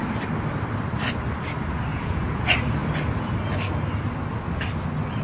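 A small dog and a puppy play-fighting, with several short yips and whimpers, the loudest about two and a half seconds in.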